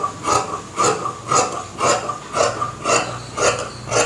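Large tailor's shears cutting through trouser fabric, a steady run of crisp snips about two a second.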